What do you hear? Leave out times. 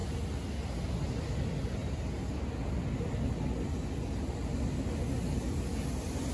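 Seibu 30000 series electric train moving past the platform.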